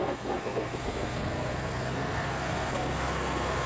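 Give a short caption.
Magirus-Deutz tipper truck's air-cooled Deutz diesel engine running as the truck drives past along a sandy track, the engine note swelling as it passes.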